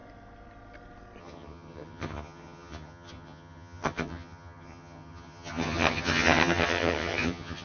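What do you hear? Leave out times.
A hooked shark thrashing and splashing against the side of a fiberglass boat.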